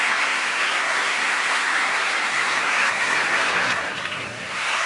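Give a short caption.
Large crowd applauding steadily.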